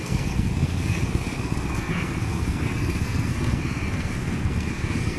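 City street traffic: cars and motorcycles running on the road, a steady rumble.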